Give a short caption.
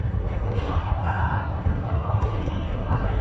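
Badminton rackets striking the shuttlecock in a doubles rally.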